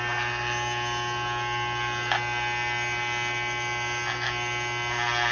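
Electric pet hair clippers running with a steady buzzing hum while trimming the fur between a small dog's paw pads, with a few brief clicks along the way.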